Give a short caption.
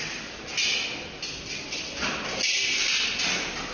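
Large steel ball rolling across a concrete floor with a low rumble. It makes a series of sudden gritty scrapes as it grinds over broken plaster.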